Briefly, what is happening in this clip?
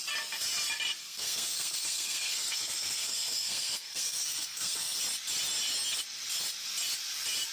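Handheld angle grinder grinding steel tube, its abrasive disc shrieking against the metal.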